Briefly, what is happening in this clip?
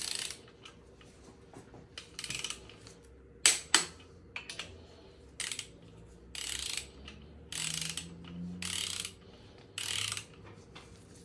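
Ratcheting torque wrench worked in short back-and-forth strokes, its pawl clicking, with a sharp single click standing out now and then. The bolts are the crankshaft main bearing cap bolts of a 4.4 V8 diesel engine block, being drawn down in sequence to the first tightening stage of 60 Nm.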